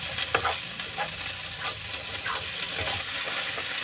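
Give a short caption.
Sardines with garlic and onion sizzling in a non-stick frying pan, stirred with a metal spatula that scrapes and clicks against the pan now and then.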